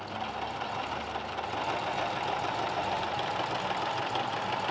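Willpex WP653 household sewing machine starting up and running steadily at speed, stitching fabric onto a zipper.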